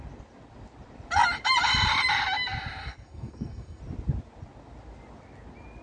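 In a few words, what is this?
rooster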